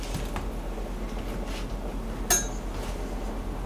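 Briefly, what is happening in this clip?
Light clinks of kitchenware being handled over a steady low hum.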